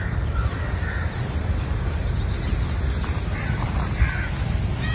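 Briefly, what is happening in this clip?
Crows cawing a few times over a steady low rumble.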